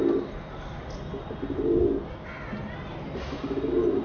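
Domestic pigeons cooing: three low coos about two seconds apart.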